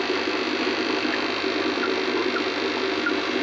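Steady hissing background noise with four faint short chirps, cutting off suddenly near the end.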